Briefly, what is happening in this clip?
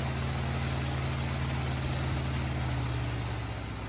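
Jacobs R-755 seven-cylinder four-stroke radial engine running very loud at high revs.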